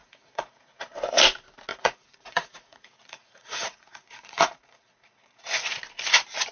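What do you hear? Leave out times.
Cardboard blaster box of trading cards being opened by hand.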